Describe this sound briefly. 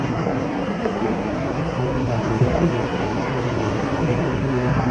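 River rapids rushing steadily around a whitewater raft, heard from close on the raft, with wind buffeting the microphone.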